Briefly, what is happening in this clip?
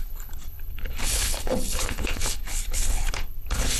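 A sheet of paper rustling, sliding and crackling under the fingers as it is folded and creased into a paper airplane.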